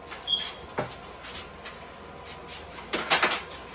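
A few light knocks and clatters of kitchen things being handled at the counter and sink: a sharp knock about a second in and a short run of clattering rustles near the end.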